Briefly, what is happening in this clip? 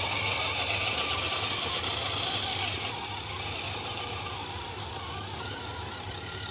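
Electric motors and geartrains of 1/10-scale RC rock crawlers whining as they climb through snow, the pitch wavering up and down with the throttle.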